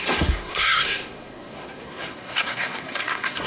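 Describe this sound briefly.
Glass shattering with a loud crash.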